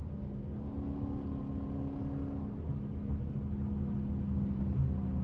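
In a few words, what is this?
car engine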